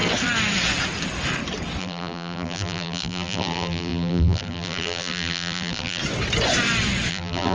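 Baitcasting rod and reel handled and cast: a few sharp clicks from the reel and the faint whizz of line paying out, over a low steady hum.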